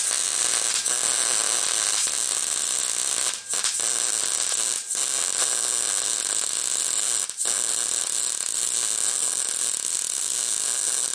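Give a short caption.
Lincoln 140 MIG welder's arc crackling steadily while welding steel, in several long runs with a few brief breaks where the trigger is let off.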